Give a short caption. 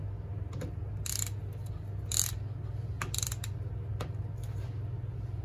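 Socket ratchet wrench clicking as it tightens the milling vise's hold-down nut on a T-slot bolt, in short irregular strokes. A steady low hum runs underneath.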